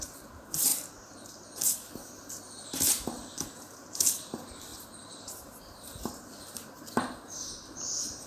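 Jute twine being wound by hand around a wire hoop: faint scratchy rustles, the sharper ones about once a second, as each turn is pulled through and tightened against the wire.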